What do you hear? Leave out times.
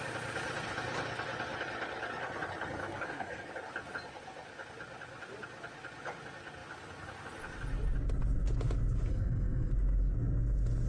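Toyota Tacoma pickup in motion: a steady mechanical noise cuts in suddenly.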